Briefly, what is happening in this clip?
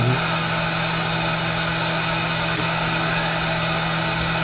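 Hot-air heat gun running steadily, its fan motor humming with a hiss of blown air, while it preheats a circuit board ahead of desoldering a surface-mount LED. A few faint clicks sound over it.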